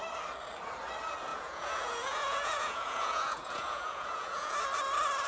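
A flock of chickens clucking and calling, many voices overlapping without a break.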